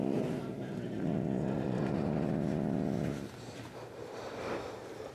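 Domestic tabby cat growling from inside a clear plastic bubble muzzle: a long, low, rumbling growl lasting about three and a half seconds, then a fainter one around four and a half seconds in. It is the warning growl of an upset cat held for a nail trim.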